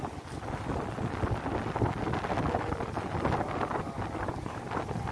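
Strong gusting wind buffeting the microphone over a heavy downpour of rain.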